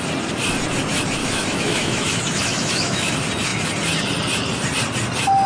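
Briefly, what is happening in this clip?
A hand rubbing and stroking a horse's coat and muzzle in quick, irregular strokes.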